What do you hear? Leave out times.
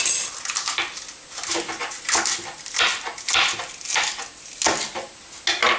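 Kitchen knife knocking on a plastic cutting board while cucumber and tomato are cut: about ten sharp, irregularly spaced knocks.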